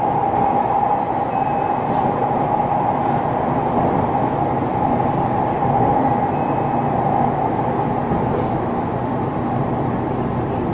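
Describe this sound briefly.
A JR Kyushu 813 series electric train running, heard from inside the front car as steady running noise from the wheels and rails.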